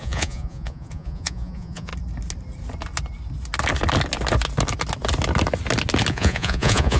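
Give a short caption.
Dark metallised plastic packaging pouch crinkling and crackling as it is opened by hand and the cable inside is pulled out.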